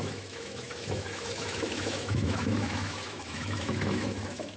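Kitchen tap running into a plastic basin, the water splashing as raw chicken is washed in it by hand.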